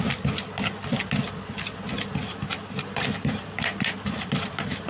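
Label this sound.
spoon stirring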